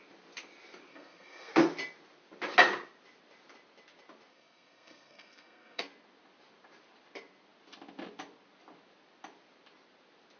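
Light clicks and small knocks of a ClosetMaid white wire shelf's support brace being handled and pressed against the wall, with two louder knocks about a second apart, about one and a half and two and a half seconds in.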